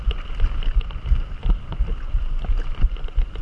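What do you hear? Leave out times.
Mountain bike ride recorded close to the bike: a steady low rumble of dense bumps and knocks from the bike over rough trail, with wind buffeting the microphone.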